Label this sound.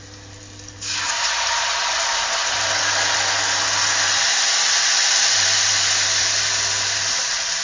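frying pan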